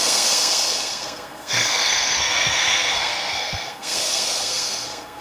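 A woman breathing slowly and audibly through the nose while holding a yoga backbend: about four soft, drawn-out breaths in and out, each lasting one to two seconds.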